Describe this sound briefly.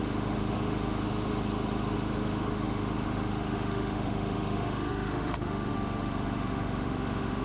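Two-stage snowblower's gas engine running steadily at working speed while it throws snow out of the chute.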